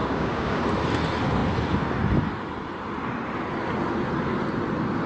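Outdoor street ambience: wind rumbling on a phone microphone over road traffic noise.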